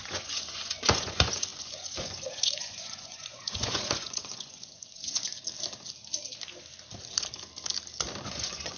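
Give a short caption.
Hands rubbing and kneading seasoning into a raw whole chicken in a metal baking tray.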